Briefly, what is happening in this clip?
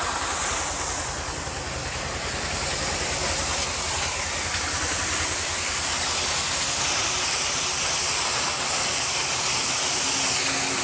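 Volvo excavator's diesel engine running steadily with an even low pulsing, while gravel trickles out of its tilted bucket into a wooden form.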